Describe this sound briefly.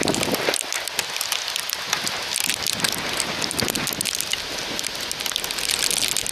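Heavy burst of graupel and wet snow pelting down: a dense, steady patter of tiny ticks.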